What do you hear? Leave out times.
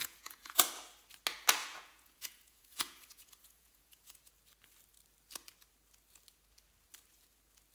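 A small plastic case being pried open by hand.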